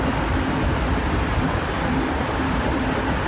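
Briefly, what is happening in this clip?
Steady traffic noise inside a road tunnel: car and motorbike engines running and tyres on the road in slow traffic, with a steady low engine drone throughout.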